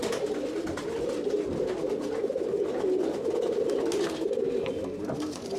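Many domestic pigeons cooing at once, a dense, unbroken chorus of overlapping low coos, with a few scattered sharp clicks.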